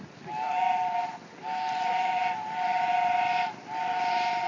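A boat's whistle sounding a steady two-note chord in three blasts: a short one about half a second in, then two long ones, with wind and water noise underneath.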